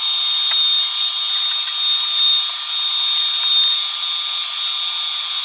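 Router on a Onefinity Woodworker CNC running steadily with a V-bit, engraving grid lines into the wasteboard, with dust extraction drawing through the hose on the dust boot. A steady high-pitched whine.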